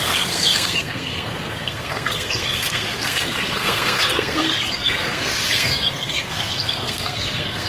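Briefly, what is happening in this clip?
Small birds chirping again and again over an open-air background, with a few short sharp sounds of water being splashed as a seine net is hauled by hand through shallow water.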